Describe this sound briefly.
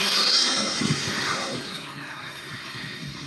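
Electric motor and propeller of a Charger CR-2 Depron foam RC plane whining in flight, its pitch rising and falling again and again with throttle changes.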